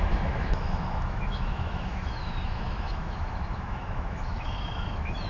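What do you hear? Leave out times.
Wind buffeting the microphone as an uneven low rumble, with faint short bird calls now and then.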